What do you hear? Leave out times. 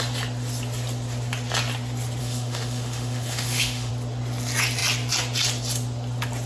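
Gloved hands and a paper towel peeling the membrane off the back of a rack of pork spareribs.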